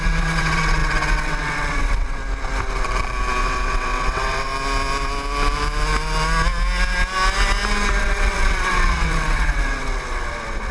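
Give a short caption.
TAG kart's two-stroke engine running under the seat, its pitch climbing and dropping again and again as the driver accelerates down the straights and lifts for the corners.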